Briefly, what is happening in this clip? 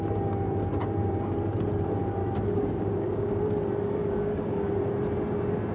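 Tesmec 1075 chain trencher's diesel engine running steadily under load, with a held whine over a heavy rumble.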